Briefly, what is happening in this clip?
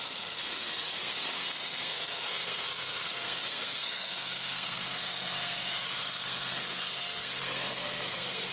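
Large water-cooled circular stone-cutting saw running through a big granite block, a steady loud grinding hiss of blade on stone with water spray.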